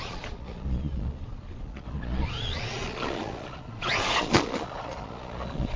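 Traxxas Maxx RC monster truck driving, its brushless electric motor whining up in pitch as it accelerates about halfway through, with tyre noise on the road and two louder rushes of noise as it drives near.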